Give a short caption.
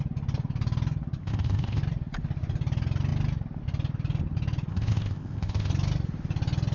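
Small boat's engine running steadily with a low, even drone, with a rushing hiss that swells and fades over it.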